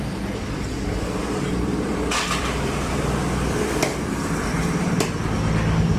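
A long heavy knife cutting a fish on a wooden chopping block, with four sharp knocks of the blade on the block over a steady low hum.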